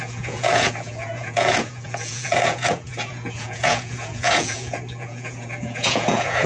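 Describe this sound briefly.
Kitchen knife chopping an onion on a cutting board.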